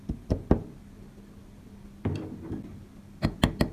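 A hand tool knocking sharply on a steel Astra 4000 Falcon pistol frame during reassembly. There are three quick knocks, then a softer clatter a little over two seconds in, then a fast run of knocks near the end at about five a second.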